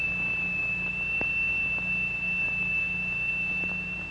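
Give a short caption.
Triangular steel plate driven by a crystal attached underneath, sounding one steady high-pitched tone as it vibrates.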